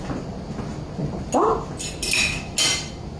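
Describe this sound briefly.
Kitchen clatter: a series of separate knocks and clinks of dishes and utensils being handled on a wooden table.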